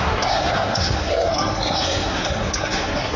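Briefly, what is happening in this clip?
Live basketball game sound in an arena: a ball dribbling on the hardwood court with scattered short knocks, over a steady crowd murmur and faint distant voices.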